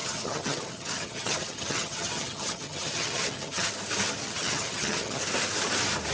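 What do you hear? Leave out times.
Paper wrapping crinkling and tearing as it is pulled off a potted plant by hand, faint.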